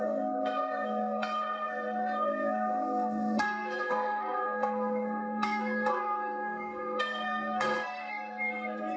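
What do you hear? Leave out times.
Three swinging bronze church bells, heard close up in the bell chamber.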